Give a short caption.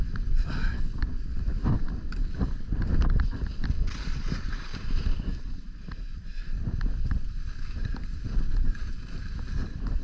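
Skis sliding and scraping over packed snow on a downhill run, with wind rumbling on the microphone.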